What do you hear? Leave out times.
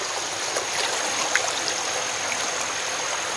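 Shallow creek water running over rocks.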